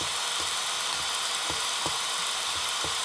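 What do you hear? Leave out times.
A steady faint hiss with soft scattered taps and rubbing as the edges of paper coins are dabbed with ink.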